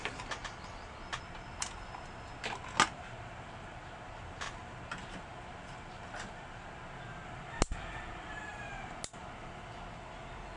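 Light clicks and knocks from handling a stand fan's motor housing and wire grille. About seven and a half seconds in there is one much louder sudden sound that fades over about a second, followed by another click.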